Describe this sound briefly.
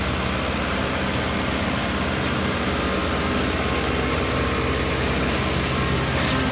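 John Deere tractor running under load, driving an Amazone GHD 1800 Smart Cut flail mower-collector as it cuts and picks up grass; a steady mechanical running.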